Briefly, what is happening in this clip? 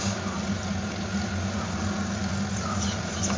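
Beef masala paste frying in a karahi as it is stirred for the bhunai, with short scrapes of the spatula against the pan now and then, over a steady low hum.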